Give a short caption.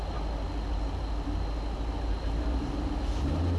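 Twin-turbocharged Ford Coyote 5.0 L V8 in a Mustang, running on a chassis dyno. The engine's pitch climbs and drops back several times, as if shifting up through the gears.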